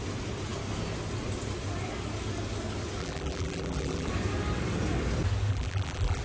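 Steady electric hum of aquarium equipment, with a low wash of water-like noise over it. About five and a half seconds in, the hum becomes stronger.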